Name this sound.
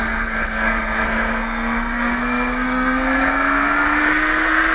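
motorcycle engine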